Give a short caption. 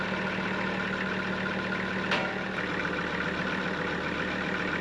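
Kubota M5700 tractor's diesel engine running steadily while its front loader works, lifting a sawn timber.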